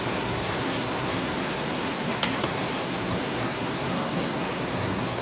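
Steady hiss of aquarium aeration and water flow: air bubbling and water running through the tanks. There is one short click about two and a half seconds in.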